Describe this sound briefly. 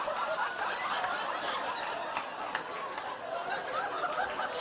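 A large audience laughing, a dense, steady wash of many voices that keeps going without a break.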